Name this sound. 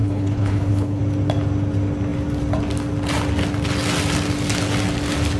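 plastic bag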